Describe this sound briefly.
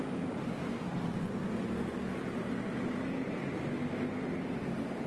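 Several racing kart engines running together in a steady, loud drone whose pitch wavers up and down as the karts lap the track, in an enclosed arena.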